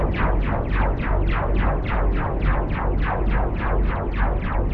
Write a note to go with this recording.
Playing with a bridge cable, but I was still alone : it was very uneasy to fix the two microphones on the cables. But I still think it's a good place, which require to come back.